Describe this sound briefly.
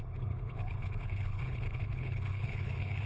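Ford Mustang lapping a road-racing circuit, heard from a camera mounted outside on the door: steady rushing wind on the microphone, with the engine note faintly rising and falling beneath it.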